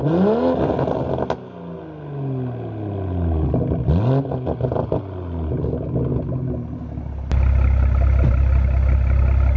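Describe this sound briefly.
BMW M340i's turbocharged 3.0-litre inline-six through a straight-piped cat-back exhaust, with the muffler and valve removed behind a catted downpipe. It is very loud: a few quick revs rising and falling.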